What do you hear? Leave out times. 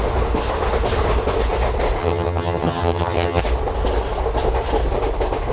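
Passenger express train running on the track, heard as a steady loud rumble with a constant hum. Over it the wheels clatter and click as they cross the rail joints.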